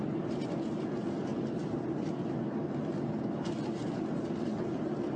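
Steady jet engine and airflow roar as heard inside a fighter cockpit, even and unbroken, heavy in the low-mid range.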